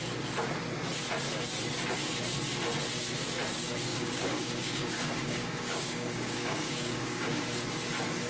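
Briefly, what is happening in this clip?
Premix spray pump running with a steady hum while its hopper is flushed with water and scrubbed out by hand, the hiss of the flush rising and falling as the work goes on.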